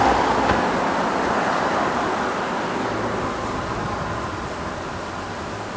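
Rushing road-traffic noise, loudest at the start and slowly fading.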